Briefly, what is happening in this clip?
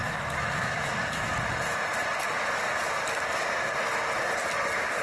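Large Massey Ferguson tractor's diesel engine working under load while it pulls a stubble cultivator through the soil, a steady drone that grows gradually louder as the tractor approaches.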